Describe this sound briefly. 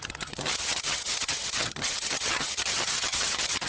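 Loud, steady static-like hiss with a few brief dropouts.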